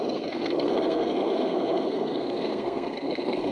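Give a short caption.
Radio-controlled crawler truck's electric motor and gears whining steadily as it crawls over loose dirt.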